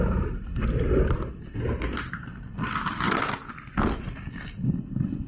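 Rustling handling noise with a few sharp clicks and knocks, made while writing out a sentence by hand.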